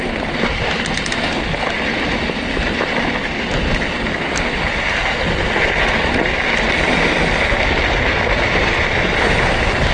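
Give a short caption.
Mountain bike descending a loose dirt and gravel trail, heard from a camera on the bike: steady wind rush over the microphone mixed with tyre noise on the dirt and rattling of the bike over bumps.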